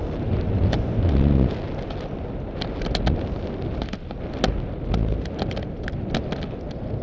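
Mountain bike riding fast downhill over a leaf-strewn dirt trail, heard through a helmet-mounted camera: wind buffeting the microphone and tyres rolling over the ground make a constant rumble, which swells twice, with frequent sharp clicks and rattles as the bike takes bumps.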